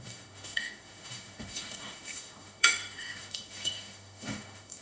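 Knife and fork clinking and scraping on a dinner plate while cutting and eating food, in scattered small clicks, with one loud ringing clink about three seconds in.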